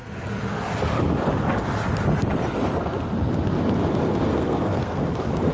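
Wind buffeting the microphone of a moving car, with road rumble, swelling about half a second in as the phone swings toward the side window.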